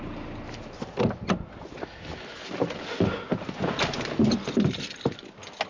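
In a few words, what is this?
tractor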